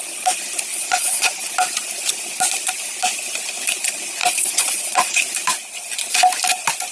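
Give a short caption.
Axe blows chopping into fresh-cut wood.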